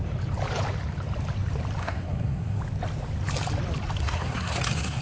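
Water splashing and gurgling at the surface as a small European sea bass is reeled in on a lure, with the splashes strongest a little past halfway, over a steady low rumble.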